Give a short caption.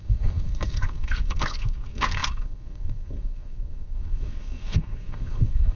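Water splashing and trickling in a fishing boat's live well holding crappie, with sharp knocks and splashes as the hatch is handled.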